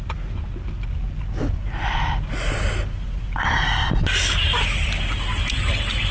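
A woman breathing hard in short hissing gasps through an open mouth, cooling it from the burn of chili while eating. A sharp click about four seconds in.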